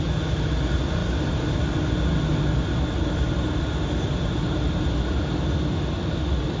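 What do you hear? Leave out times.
Diesel engine of an Alsthom diesel-electric locomotive running with a steady low drone while it hauls a passenger train slowly into the platform.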